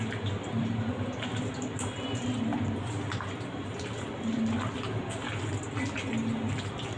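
Hand squelching chicken pieces through a thick yogurt-and-spice marinade in a steel bowl, with scattered small clicks against the bowl. A steady low hum runs underneath.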